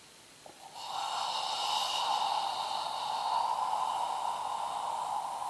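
A man's long, slow exhalation through a wide-open mouth, a steady breathy out-breath starting about half a second in and held to the end. It is the deliberately drawn-out out-breath of the Katsugen Undo solar-plexus release exercise.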